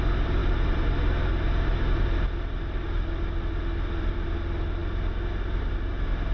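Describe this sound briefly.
A light single-engine propeller aircraft's piston engine and propeller droning steadily, heard inside the cabin in flight.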